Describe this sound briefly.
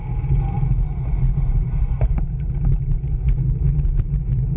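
Steady low rumble of wind and road vibration on a bicycle's handlebar-mounted camera while riding through city traffic.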